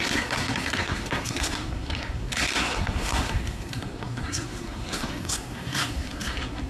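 Crisp green pea snack sticks being bitten and chewed by two people: an irregular run of short, sharp crunches, loudest about two and a half seconds in. The plastic snack bag rustles briefly right at the start.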